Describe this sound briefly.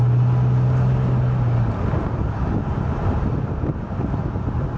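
1999 GMC Sierra's 4.3-litre Vortec V6 running through a Gibson 3-inch cat-back exhaust, heard from inside the cab in mild low-speed driving.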